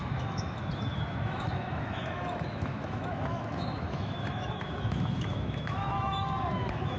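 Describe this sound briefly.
Indoor volleyball hall ambience: a steady din of many voices from players and spectators.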